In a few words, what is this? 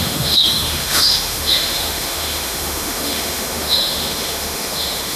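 bird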